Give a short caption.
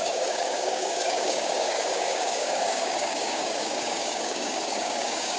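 Loud, steady rush of a heavy curtain of water pouring from an overhead waterfall shower and splashing close to the microphone.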